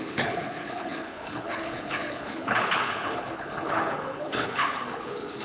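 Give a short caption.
Electric arc welding on steel: the arc crackling and sizzling in several short runs, as a small axe head is welded onto an iron-bar handle.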